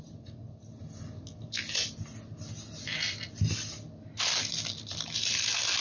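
Paper handling on a tabletop: a sticker sheet crinkling and a soft tap, then loud rustling and sliding as sticker-book pages are moved and slid aside, loudest near the end.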